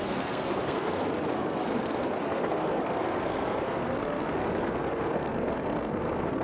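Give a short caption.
Steady wind rushing over the microphone on a moving boat at sea, with the boat's engine and water noise beneath it.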